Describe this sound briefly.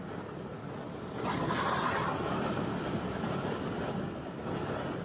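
Motorcycle riding through town traffic: a steady low engine and road rumble.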